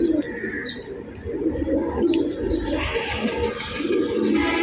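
Domestic pigeons cooing in low, repeated bursts, with short high falling chirps from birds over it.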